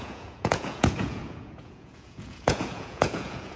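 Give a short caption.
Fireworks going off across a neighbourhood.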